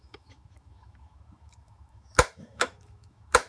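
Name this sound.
bait boat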